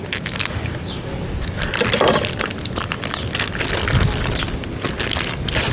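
Plastic vacuum-pack wrapping on a whole raw beef tenderloin being slit with a knife and pulled off the meat: crinkling and tearing plastic, with one louder sharp sound about two seconds in.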